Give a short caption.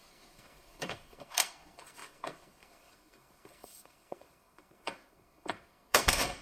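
Door handling in a room: a few scattered clicks and knocks.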